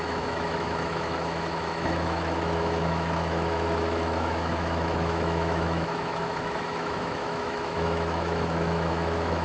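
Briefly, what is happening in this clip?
Heavy engine idling steadily, a constant low drone.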